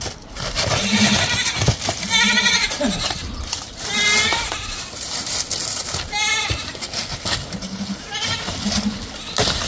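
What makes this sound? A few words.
goat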